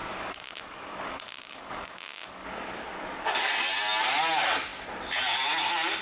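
MIG welder laying tack welds on sheet-metal patch panels: a few short crackling tacks, then three longer bursts of arc crackle of about a second each.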